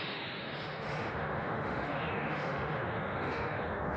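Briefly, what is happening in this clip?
Forest ambience: a steady even hiss with a few brief bird chirps scattered through it.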